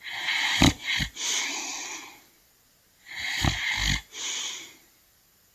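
A sleeping dog snoring: two long snoring breaths about three seconds apart, each with a couple of short snorts in it.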